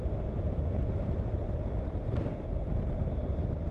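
Motorcycle riding at town speed: a steady rush of wind on the microphone over low engine and road noise.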